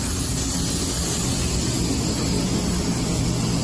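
Steady low hum with a constant hiss from running machinery, unchanging throughout.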